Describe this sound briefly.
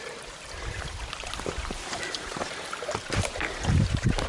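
Small seasonal mountain stream trickling over rocks.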